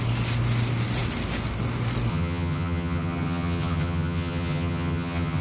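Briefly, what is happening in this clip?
Steady outdoor background noise with a constant low hum and no distinct events.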